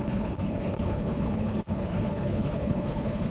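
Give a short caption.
Volvo B7TL double-decker bus under way, heard from inside on the upper deck: a steady low rumble of engine and road with a high whine over it, the "hoover" whine typical of the B7TL, creeping slowly up in pitch.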